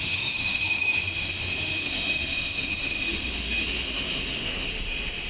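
Luas light-rail tram (Alstom Citadis) rolling slowly in alongside a platform: a low running rumble with a steady high-pitched squeal over it.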